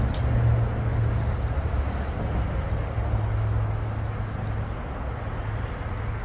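Steady low engine drone from a motor running at idle, with a couple of light knocks right at the start as log sections are handled.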